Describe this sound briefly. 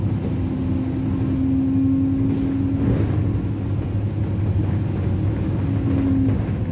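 Alexander Dennis Enviro 200 bus's 6.7-litre diesel engine and Allison automatic gearbox, heard from inside the passenger cabin as the bus drives along.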